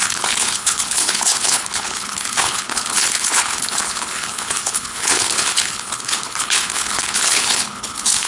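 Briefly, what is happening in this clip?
Clear plastic shrink-wrap being picked open, torn and peeled off a plastic Blu-ray case, crinkling and crackling irregularly.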